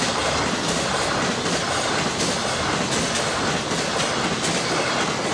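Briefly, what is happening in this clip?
JR container freight trains passing at speed, their wheels clattering in a steady rhythm over the rail joints.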